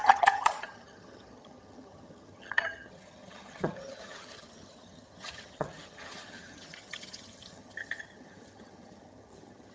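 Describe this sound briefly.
A kitchen utensil clinking and knocking against a bowl. There are a few separate knocks early on.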